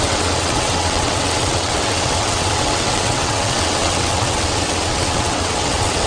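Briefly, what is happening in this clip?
Steady cockpit noise of an L-39 Albatros jet trainer in flight, heard from inside the canopy: its turbofan engine running and air rushing past, an even hiss that stays at the same level throughout.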